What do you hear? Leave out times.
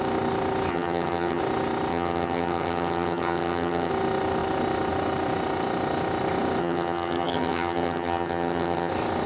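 Steady machine hum with several fixed tones, typical of the fan moving air through a filter test rig during a photometer leak scan.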